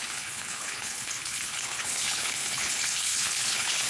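Raw shrimp sizzling in hot oil and garlic in a nonstick skillet, with light crackling, the sizzle slowly growing louder as more shrimp go into the pan.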